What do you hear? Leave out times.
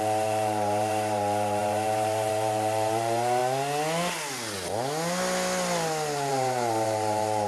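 Earthquake CS3814 two-stroke chainsaw cutting through a log.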